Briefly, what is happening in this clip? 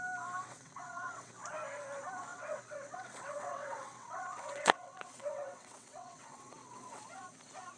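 Bluetick coonhounds baying over and over in short repeated calls while running a rabbit's track, the pack in full cry on the scent.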